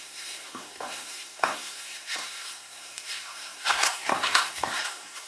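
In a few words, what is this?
dough kneading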